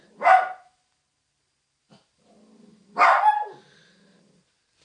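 Small dog barking: one loud bark about half a second in, then a low growl that rises into a second loud bark about three seconds in and trails off after it.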